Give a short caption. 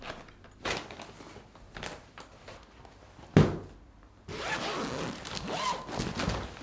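Zip on a clear vinyl duvet storage bag being pulled open in rasping strokes, with the plastic crinkling as the bag is handled. Scattered light knocks of items being handled come first, and two sharp thumps stand out, one just before the zip and one during it.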